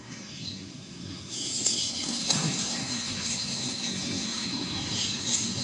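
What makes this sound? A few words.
angle grinder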